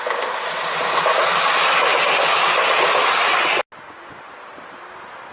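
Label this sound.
tram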